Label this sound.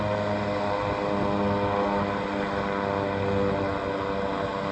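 turboprop engine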